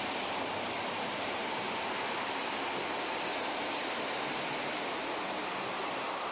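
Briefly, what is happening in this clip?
Electric-locomotive-hauled passenger train passing close by: a steady rushing rumble of wheels on rail.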